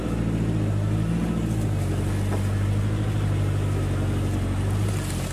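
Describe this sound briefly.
A faint high insect drone and a rooster crowing.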